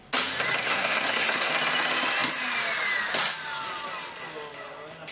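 Hyundai HAT12 air circuit breaker's motor starting suddenly and running loud for about three seconds, with a sharp click partway through and another as it cuts out. A falling whine follows as it spins down.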